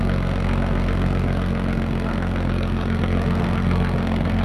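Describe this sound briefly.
A 1936 Buffalo fire engine's motor running steadily, driving its 1,000 gpm pump while it throws a water stream.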